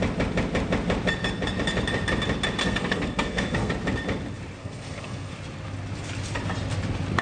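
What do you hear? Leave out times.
Excavator-mounted hydraulic breaker hammering on the reinforced concrete of a bridge deck: a rapid, steady train of blows with a metallic ring, over the excavator's engine.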